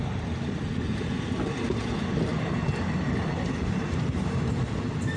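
Wheels and bogies of a train of Thai air-conditioned passenger coaches running on the rails close by, a steady rolling rattle with no let-up. The coaches are running empty with their on-board engines switched off.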